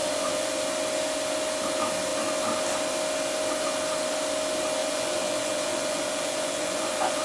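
A Macintosh Plus booting from its hard drive: the drive's steady spinning whine over hiss, with faint clusters of ticking from the drive heads seeking near the start, about two and a half seconds in, and near the end.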